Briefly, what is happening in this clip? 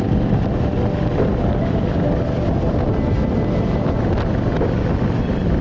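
Heavy wind rush on the microphone from riding a Harley-Davidson motorcycle, with its V-twin engine running steadily underneath.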